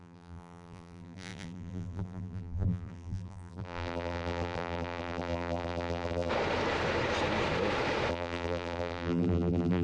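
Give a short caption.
Wind rushing over the microphone.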